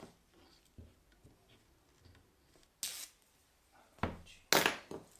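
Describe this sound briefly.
Scattered knocks, rubs and rustles as strips of double-sided tape are laid along a wooden cupboard door frame on a workbench.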